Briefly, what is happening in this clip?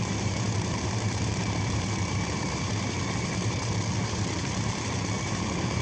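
An engine running steadily at idle, with no change in pitch or level.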